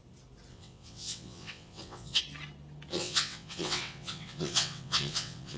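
Tarot cards handled on a tabletop: light, irregular clicks and taps as cards are set down and slid together, growing busier from about one and a half seconds in. A faint low hum runs underneath.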